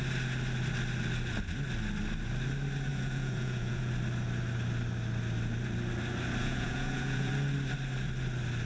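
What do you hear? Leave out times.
Suzuki GSX1250FA's inline-four engine under way, its note rising and falling with the throttle.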